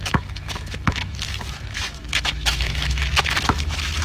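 Basketball bouncing on an asphalt court as it is dribbled: two sharp bounces near the start, then two in quick succession past the middle, with shoes scuffing on the asphalt.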